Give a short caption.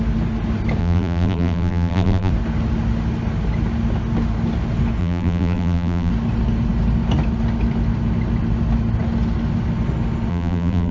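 Scania OmniCity bus under way, heard from inside the passenger saloon: its diesel engine runs with a steady, unchanging hum over low road rumble.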